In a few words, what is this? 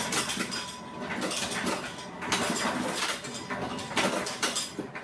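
ice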